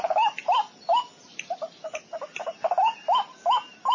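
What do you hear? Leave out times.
White-breasted waterhen (ruak-ruak) calling.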